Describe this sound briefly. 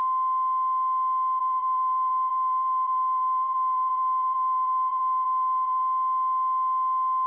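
Broadcast line-up tone: a steady, unbroken 1 kHz pure reference tone played with colour bars, a test signal for setting audio levels at the head of a programme tape.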